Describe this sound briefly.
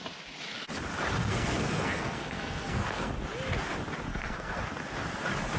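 Wind rushing over the microphone as the filmer skis downhill, mixed with skis hissing over snow.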